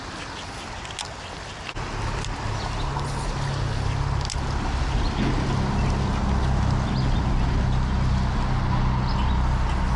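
Shallow river running over stones, a steady rushing hiss. From about one and a half seconds in, a low rumble buffets the microphone and grows louder, with a few sharp clicks over it.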